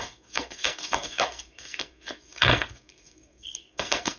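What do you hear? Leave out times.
A deck of tarot-style cards being shuffled by hand: runs of rapid papery clicking that break off and start again.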